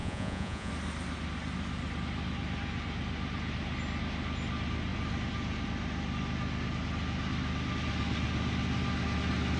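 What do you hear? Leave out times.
Slow Norfolk Southern coal train approaching behind GE ES40DC and Dash 9-40CW diesel locomotives, their engines running with a steady low rumble.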